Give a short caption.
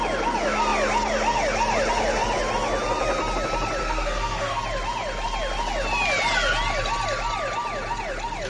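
Several police car sirens sounding together: a fast yelp sweeping rapidly up and down under slower rising-and-falling wails, over a low steady rumble.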